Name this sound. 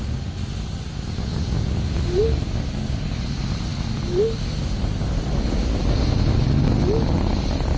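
rocket engine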